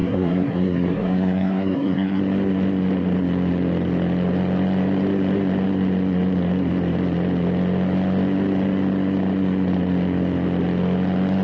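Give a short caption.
Briggs & Stratton Animal single-cylinder four-stroke racing engine running hard at high revs under race load, heard from onboard the car.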